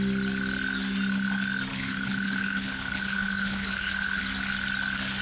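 Chorus of frogs calling in the dark: a steady low hum under a higher trill that pulses on and off about once a second, with faint rapid high chirps now and then.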